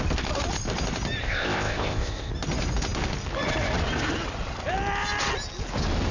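War-film battle sound: dense gunfire with explosions, and several loud pitched cries rising over the shooting.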